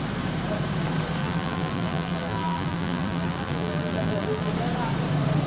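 Outdoor street ambience: a steady low hum of traffic with faint distant voices.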